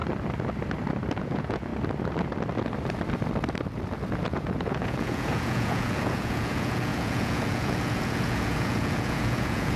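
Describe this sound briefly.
Steady aircraft engine drone with wind rushing over the microphone.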